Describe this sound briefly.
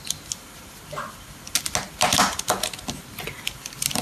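Plastic mirror cube (3x3 mirror blocks puzzle) being turned by hand: rapid clicking and clacking as its layers snap round. The clicks come in irregular flurries with short pauses in between.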